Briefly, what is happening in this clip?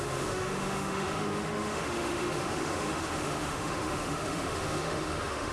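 Motor-vehicle engine noise running steadily with no break, a dense engine drone whose pitch rises and falls slightly now and then.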